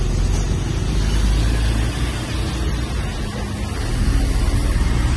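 Steady low rumble of motor vehicles and road traffic, swelling louder near the end.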